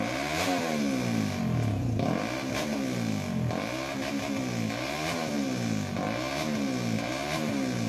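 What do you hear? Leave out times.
Several small racing motorcycle engines revving at a drag-strip start line.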